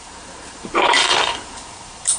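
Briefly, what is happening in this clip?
Small handling sounds at a fly-tying vise: a brief rustle.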